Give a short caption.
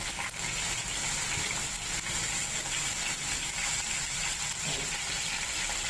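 Skewered chicken tikka pieces sizzling steadily in shallow oil on a flat tawa pan over low heat.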